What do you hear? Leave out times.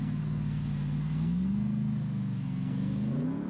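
V8 Nissan Patrol wading through a fast-flowing creek crossing: the engine runs under load while water surges and splashes around the wheels.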